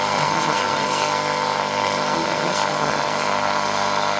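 Philips bean-to-cup espresso machine running with a steady hum as it dispenses coffee from its twin spout into a cup of milk.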